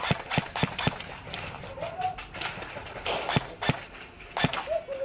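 A quick, irregular series of sharp clacks and knocks, several a second at first and then more scattered, with two brief pitched calls in between.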